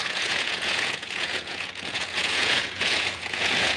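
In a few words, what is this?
plastic bag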